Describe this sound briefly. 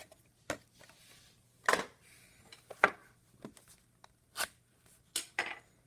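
Plastic wrapping on a trading card box being torn and crinkled by hand, in many short, scattered crackles and snaps.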